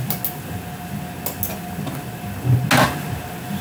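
A few light clicks from a computer mouse and keyboard in the first second and a half, then one sharper, louder click about three seconds in, as a command is pasted into a terminal and entered.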